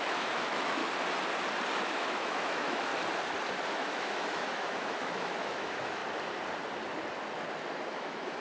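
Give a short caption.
Köprüçay River rushing through white-water rapids.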